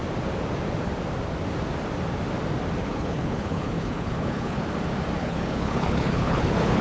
公舘村, Lüdao Township - behind a large rock
In a large rock behind, sound of the waves, Traffic Sound
Zoom H6 +Rode NT4